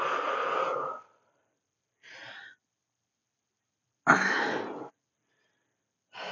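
A woman's forceful exhaled breaths during dead bug core reps: four short puffs about every two seconds, the first and third loud and the second and fourth softer.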